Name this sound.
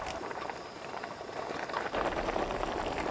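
water pouring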